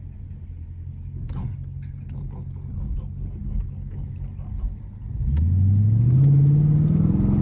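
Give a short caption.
A 2020 Dodge Challenger R/T's 5.7-litre HEMI V8 with a mid-muffler delete, driving and revving under acceleration.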